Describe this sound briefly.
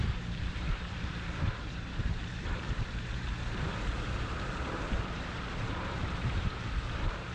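Steady wind noise on the microphone and tyre noise from a recumbent trike riding a wet path.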